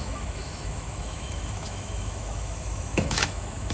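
Steady high chirring of insects over a low outdoor background, with two short sharp clicks near the end.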